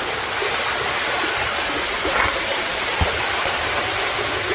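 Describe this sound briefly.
Steady rushing of a small mountain waterfall and the creek below it.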